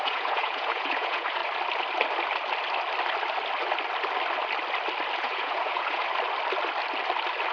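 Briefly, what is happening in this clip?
Small stream flowing and splashing steadily over a low cascade.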